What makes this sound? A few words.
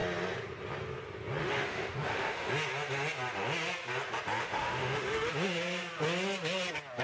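dirt bike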